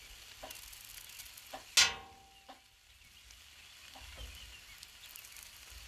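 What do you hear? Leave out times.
Butter sizzling faintly on the hot steel cooktop of a Blackstone griddle.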